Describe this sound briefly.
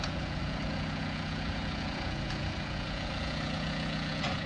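John Deere 410L backhoe loader's diesel engine running steadily while the backhoe boom is worked.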